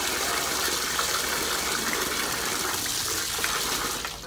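Steady rush of running water, with hands splashing pieces of softshell turtle as they are washed in a plastic basin of water. The rush cuts off near the end.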